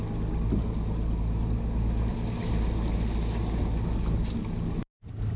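A boat's engine running steadily under wind on the microphone and water sloshing against the hull, broken by a brief dropout about four and a half seconds in.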